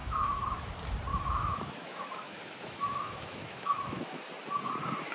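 A bird calling over and over in short notes, about two a second, moderately faint.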